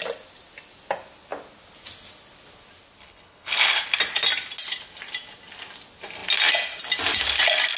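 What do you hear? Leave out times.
Water poured into a glass pitcher.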